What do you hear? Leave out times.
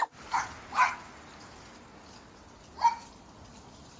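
A dog barking angrily: a quick run of short barks.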